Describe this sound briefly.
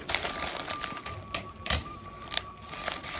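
Handling noise: scattered sharp clicks and taps.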